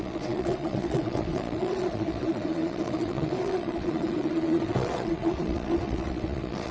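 Custom cross-XY 3D printer running a print: a steady motor hum whose pitch steps slightly up and down as the print head moves back and forth.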